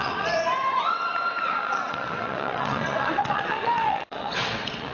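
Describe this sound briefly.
A basketball being dribbled and played on an indoor court, with players and spectators talking and shouting.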